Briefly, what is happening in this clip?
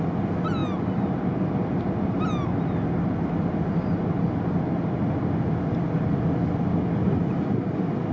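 Harbour tug's diesel engines running steadily, a low even drone with a constant hum.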